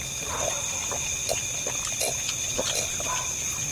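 Close-up mouth sounds of people eating fried pork cutlet and rice with their hands: irregular wet chewing and smacking, with a few sharp clicks. Underneath is a steady high-pitched drone of night insects.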